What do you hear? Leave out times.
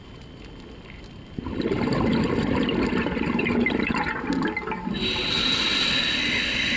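Scuba diver breathing through a regulator underwater: two exhalations as a rush of bubbles, each followed a moment later by the hiss of an inhalation through the regulator.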